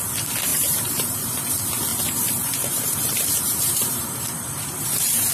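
Granulated sugar pouring from a plastic bag into a pot of peaches in water, a steady hiss with a few faint ticks, as the sugar for the syrup goes in.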